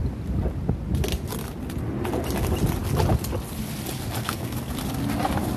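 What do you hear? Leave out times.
Footsteps crunching and rustling through grass and fallen leafy branches, with scattered short clicks, over a steady low rumble of city traffic.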